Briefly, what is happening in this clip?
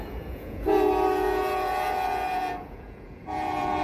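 Train horns blowing in separate long chord-like blasts.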